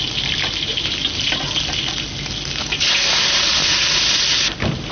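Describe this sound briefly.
Food sizzling in hot oil in a wok, with a few sharp clinks.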